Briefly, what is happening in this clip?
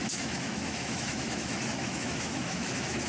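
Heavy hail falling: a steady, dense clatter of countless hailstones striking, with no break.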